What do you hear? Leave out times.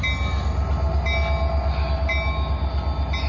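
Diesel locomotives passing close by.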